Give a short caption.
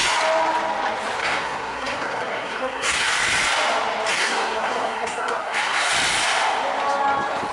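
Night city street ambience.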